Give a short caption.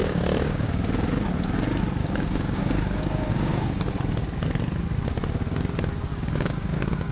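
Trials motorcycle engines running under load on a steep off-road climb, the revs rising and falling continuously as the riders work the throttle.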